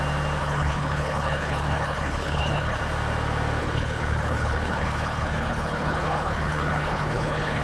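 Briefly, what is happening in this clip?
Engine of an articulating boom lift running steadily while it holds and positions a hoisted load.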